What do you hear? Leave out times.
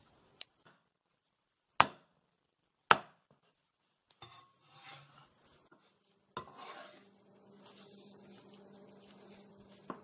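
Cleaver chopping cooked chicken on a chopping board.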